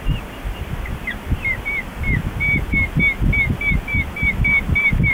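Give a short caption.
Raptor nestling begging while being fed.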